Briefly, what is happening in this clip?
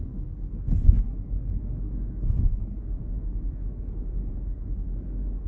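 Steady low rumble of engine and tyre noise inside a moving car's cabin.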